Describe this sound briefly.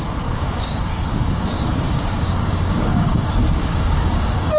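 Two-tone horn of Class 45 'Peak' diesel locomotive 45108 in Bury tunnel: a short high note.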